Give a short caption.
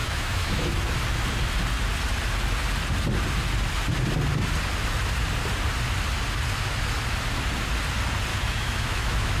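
Steady rushing hiss of a small waterfall.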